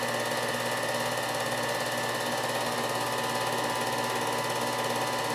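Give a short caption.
Film projector running: a steady mechanical whir and clatter that holds unchanged throughout, with no other sounds over it.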